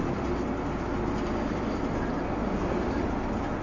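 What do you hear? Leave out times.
City bus running between stops, heard from inside the passenger cabin: a steady mix of engine and road noise.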